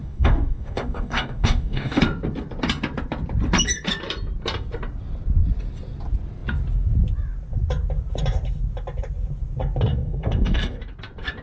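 Steel snowmobile tilt trailer's tongue and frame being worked by hand right at the microphone: a long run of metal clanks, knocks and rattles over a low rumble.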